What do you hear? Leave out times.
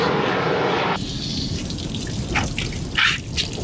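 Scattered knocks and thumps as someone climbs aboard the boat.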